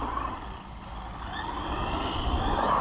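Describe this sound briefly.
Maverick Quantum 2 Flux RC monster truck's 3500kV brushless motor whining, rising and falling in pitch as the throttle is worked.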